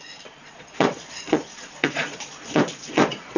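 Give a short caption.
Kitchen knife slicing garlic cloves on a plastic cutting board.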